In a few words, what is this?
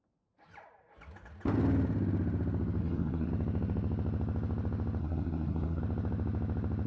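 motorcycle engine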